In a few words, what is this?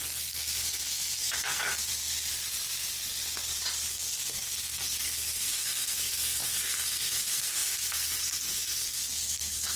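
frying meat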